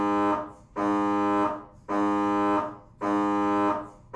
MRI room, Kangwon University Hospital - MRI scan
Neuro science research is carried out to look into how neuro-plasticity may help people with Tinnitus or other hearing loss.